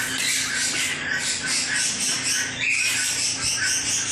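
Mixed aviary birds chattering and chirping continuously, with high chirps repeating several times a second.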